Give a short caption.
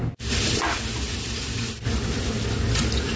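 Kitchen cooking sounds: a few sharp knocks from a knife and utensils.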